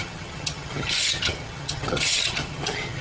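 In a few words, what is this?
ratchet wrench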